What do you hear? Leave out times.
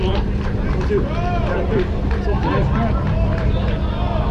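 Distant players' voices and calls echoing in a large air-supported sports dome, over a steady low hum, with a few sharp clicks.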